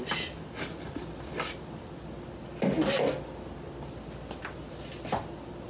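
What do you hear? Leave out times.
Leaves rustling and light knocks of plant pots being handled.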